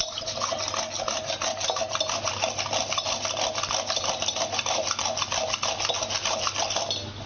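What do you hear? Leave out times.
Wire whisk beating chana sattu (roasted gram flour) into water in a steel bowl: a rapid, continuous clinking and swishing of the wires against the metal bowl.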